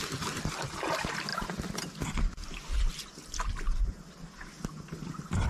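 Canoe paddling: water swishing and trickling off the paddle blades with each stroke. A louder, low rumble starts near the end.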